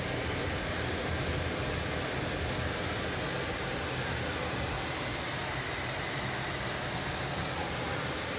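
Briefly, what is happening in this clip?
Steady car cabin noise while driving on a dirt road: a low engine hum with road and tyre rumble, heard from inside the car.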